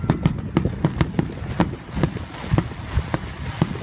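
Aerial fireworks shells bursting, a rapid, irregular run of sharp cracks and pops, several a second, over a low rumble.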